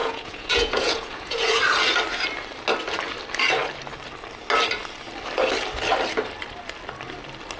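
A metal spoon stirring and scraping a thick taro and fish-head ghonto in a pot over a steady sizzle as it fries down. The scrapes come as sharp strokes at irregular intervals, about one every second.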